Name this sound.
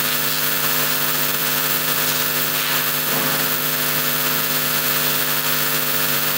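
electrical hum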